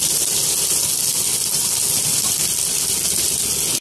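Two freshly cracked eggs and chopped onion-tomato masala frying on a high flame in a blackened pan: a steady, loud sizzle. It breaks off abruptly for a split second near the end.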